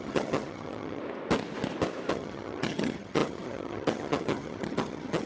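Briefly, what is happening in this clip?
New Year's Eve fireworks: rockets and firecrackers going off in a loud, dense barrage.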